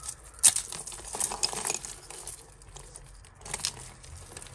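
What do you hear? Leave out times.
A tangle of costume jewellery being handled: metal chains and strands of beads clicking, clinking and rustling softly and irregularly as hands pick the pieces apart.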